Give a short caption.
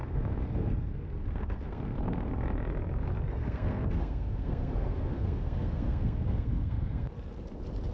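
Wind buffeting the microphone while riding an electric Onewheel board along a dirt trail.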